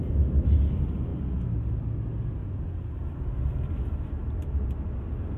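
Steady low rumble inside the cabin of a 2020 Toyota Hilux pickup under way: its 2.8-litre 1GD-FTV turbo-diesel four-cylinder and tyre noise from the road.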